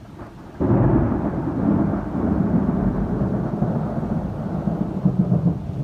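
Thunder: a sudden loud crack about half a second in, followed by a long low rumble that rolls on for about five seconds and fades away.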